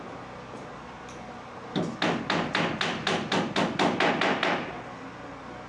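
Hammering on construction work: a quick, even run of about a dozen sharp, ringing hammer blows, about four a second, that starts about one and a half seconds in and stops about four and a half seconds in.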